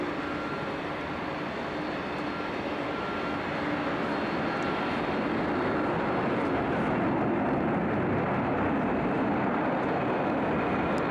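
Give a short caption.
Boeing 747-400's four jet engines at takeoff power as the airliner rolls, lifts off and climbs out. It starts as a steady engine noise with a held whine.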